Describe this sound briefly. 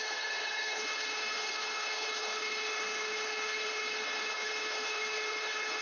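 Homemade CNC router's high-speed spindle running steadily as a small bit engraves lettering into a flat board: a loud, even whine of several high tones over the hiss of the cut.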